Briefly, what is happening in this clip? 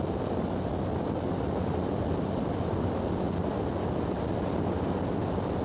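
Jabiru six-cylinder air-cooled direct-drive engine of a Zenith STOL CH 750 light aircraft running steadily in flight, its engine and propeller drone mixed with rushing airflow noise.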